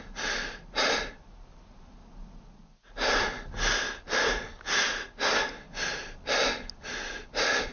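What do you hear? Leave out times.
A person breathing deep and fast.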